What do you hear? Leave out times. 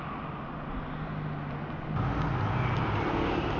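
Cars accelerating hard along a city street one after another. An engine note falls away as a car passes.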